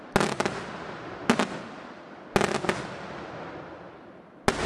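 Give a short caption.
Aerial firework shells bursting one after another, about twenty sharp bangs at irregular intervals, each trailing off in a long rolling echo.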